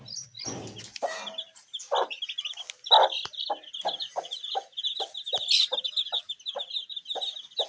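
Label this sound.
chicken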